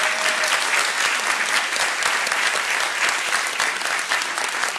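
Audience applauding, a loud, dense, steady clapping that cuts off abruptly.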